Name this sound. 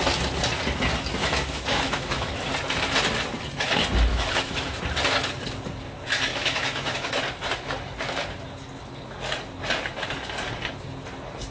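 charcoal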